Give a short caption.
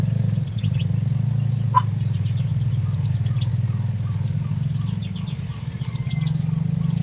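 Backyard outdoor ambience.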